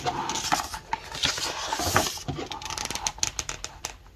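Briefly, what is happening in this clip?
Hardcover picture book being opened and its pages turned and smoothed flat by hand: paper rustling and brushing, with soft taps and clicks from the board covers and pages.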